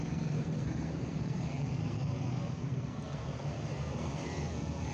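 Road traffic passing: a steady rush of vehicle noise, with a low engine hum that fades away about two seconds in.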